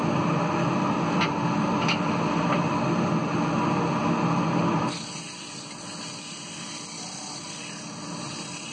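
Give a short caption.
Ash bowl spinning on a wood lathe while being hand-sanded with abrasive paper: a steady rubbing hiss over the lathe's running hum.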